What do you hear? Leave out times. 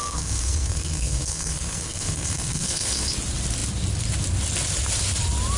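Dry bamboo leaves rustling and crackling as snakes crawl over them.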